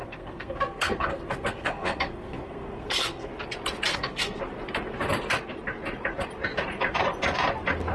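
Hydraulic floor jack being pumped by its long handle under load, its pump mechanism clicking and clacking sharply and irregularly with the strokes as it raises the vehicle.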